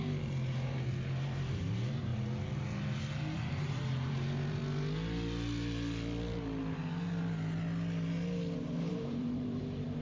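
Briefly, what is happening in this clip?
Race truck engines revving hard on a dirt mud-racing course, their pitch climbing and dropping again and again as the trucks accelerate and back off, sometimes more than one engine heard at once. Loud throughout.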